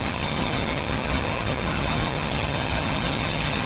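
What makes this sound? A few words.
jet engine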